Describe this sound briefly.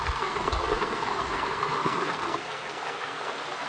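A small mountain stream running steadily over low rock cascades, splashing and trickling.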